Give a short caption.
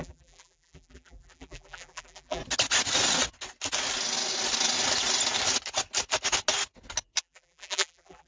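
DeWalt cordless drill with a step drill bit cutting a hole through a metal boost pipe held in a vise, in four long bursts of drilling. Short clicks and knocks from handling come between the bursts.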